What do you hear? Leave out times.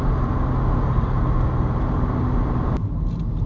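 Toyota MR2's swapped-in 2GR-FE 3.5-litre V6, heard from inside the cabin while driving. The engine revs up under acceleration, drops, revs up again and holds.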